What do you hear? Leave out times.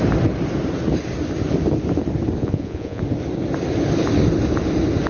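Sea surf washing on the beach, with wind buffeting the microphone.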